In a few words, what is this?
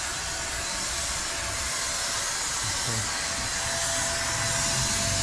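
paint sprayer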